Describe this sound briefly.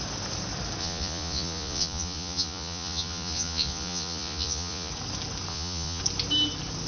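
Cauliflower pakoras in gram-flour batter deep-frying in hot oil: a steady sizzle with many small scattered pops and crackles.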